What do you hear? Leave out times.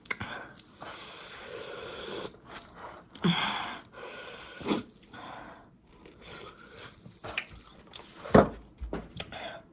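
Close-up chewing and biting of juicy Marian plum (maprang) slices, with sharp crunches and wet mouth clicks at irregular intervals.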